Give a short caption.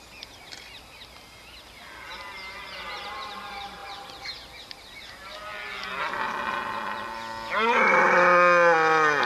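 Rutting red deer stags bellowing: a series of drawn-out calls with falling pitch that grow louder.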